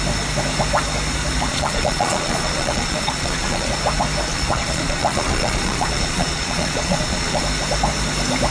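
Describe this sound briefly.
Aquarium filter in a fish tank.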